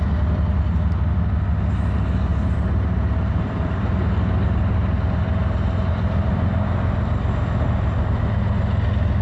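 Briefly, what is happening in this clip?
Kansas City Southern EMD SD70ACe diesel locomotives pulling a freight train away under power, their engines running with a steady deep drone as covered hopper cars roll past behind them.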